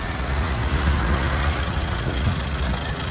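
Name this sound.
truck engine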